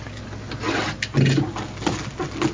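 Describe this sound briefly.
Clear plastic shrink-wrap crinkling and being pulled off a cardboard box by hand.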